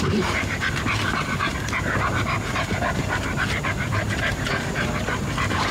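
Dog panting, a faint, quick run of short breathy puffs.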